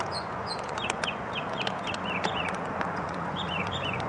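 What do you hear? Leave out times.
Small birds calling in quick series of short chirps, over a steady rushing background noise with scattered clicks.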